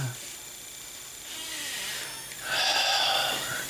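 A man's heavy breath, a snort-like exhale close to the microphone, starting about three seconds in and lasting about a second, over quiet room tone.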